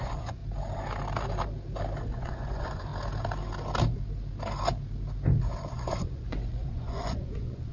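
Felt-tip marker scratching across a rough, textured canvas in a series of drawing strokes. Two short knocks about three and a half and five seconds in stand out above the scratching, with a steady low hum underneath.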